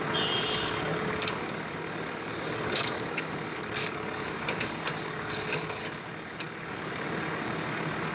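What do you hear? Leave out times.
Excavator's diesel engine running steadily.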